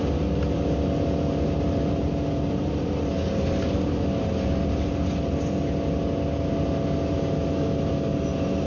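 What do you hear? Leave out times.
Inside an Orion VII NG hybrid bus under way: its Cummins ISB diesel and BAE HybriDrive hybrid drivetrain running steadily, several droning tones that waver slightly in pitch over constant road rumble.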